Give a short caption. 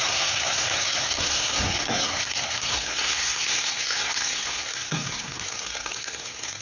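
Slices of common stinkhorn egg frying in hot fat in a steel frying pan.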